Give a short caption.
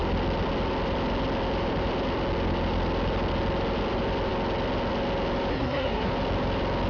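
A motorcycle engine running at highway cruising speed, mixed with heavy, steady wind rush on the microphone.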